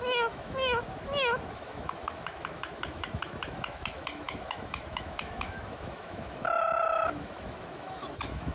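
Indian ringneck parrot mimicking a cat's meow, about five meows in quick succession. It follows with a rapid run of short clicks, then gives one loud harsh squawk about six seconds in and a short chirp soon after.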